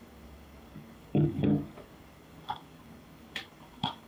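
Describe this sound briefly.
A scatter of light clicks and taps.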